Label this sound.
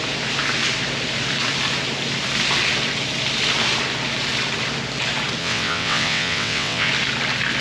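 water spray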